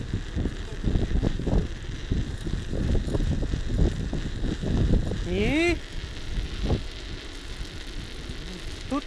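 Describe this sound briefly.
Bicycle riding on a snow-covered road: a steady rumble of tyres on packed snow and wind buffeting the microphone.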